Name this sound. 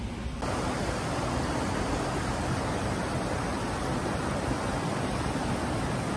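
flowing water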